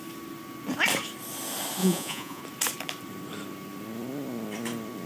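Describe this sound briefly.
Domestic cat growling at her own tail.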